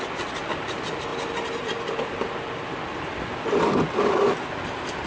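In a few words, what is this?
angle grinder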